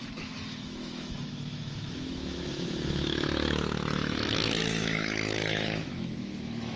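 A motorcycle approaching and passing close by: the engine grows louder and higher as it comes through the bend, is loudest about halfway through, then drops in pitch and fades as it moves away. A short click sounds just after the start.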